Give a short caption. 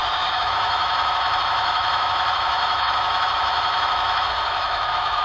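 Broadway Limited Paragon3 sound decoder in an N scale SD70ACe model locomotive playing its diesel engine sound through the model's tiny speaker, thin and trebly, with a rattling idle.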